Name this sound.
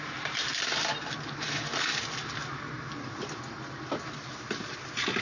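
vacuum cleaner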